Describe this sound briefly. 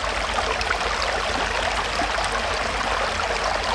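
Steady bubbling and splashing of water circulating in a large aquarium, with a low hum underneath.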